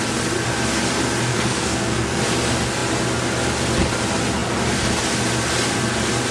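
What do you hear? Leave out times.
Motorboat running at speed: a steady engine drone under the rush of the wake and wind buffeting the microphone.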